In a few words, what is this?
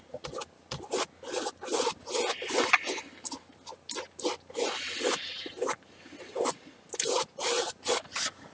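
paintbrush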